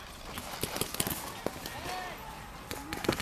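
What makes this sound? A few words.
paintball gun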